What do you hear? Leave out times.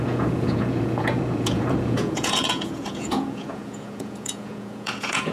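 Scattered light clicks and taps of metal canning lids and screw bands being handled and fitted onto glass quart jars.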